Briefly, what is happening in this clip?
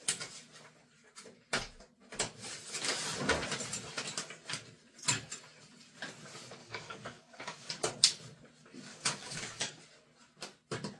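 Plastic shower curtain rings clicking and rattling against each other and the rod as the curtain is hooked on, with the curtain's plastic sheet rustling in between.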